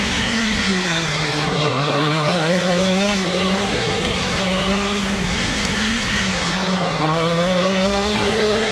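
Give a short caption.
125cc ROK shifter kart's two-stroke engine at racing speed, pitch climbing and dropping back again and again as it runs up through the gears.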